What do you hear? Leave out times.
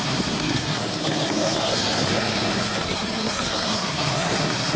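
LEGO City 60198 Cargo Train's battery-powered motor running, the train's wheels rolling around plastic track.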